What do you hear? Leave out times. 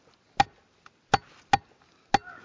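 A cleaver chopping goat meat on a wooden tree-stump block.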